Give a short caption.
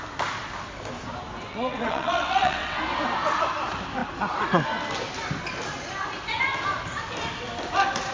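Players and onlookers shouting during a futsal game, with thuds of the ball being kicked and bouncing on the court floor.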